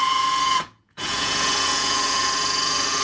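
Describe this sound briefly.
Drill spinning a 1/2 in. Milwaukee Diamond Plus diamond hole saw into wet granite countertop: a steady motor whine with grinding.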